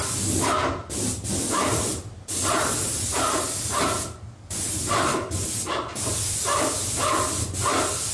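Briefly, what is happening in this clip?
Paint spray gun hissing in many short trigger-pulled bursts as a coat is sprayed onto a wooden cabinet.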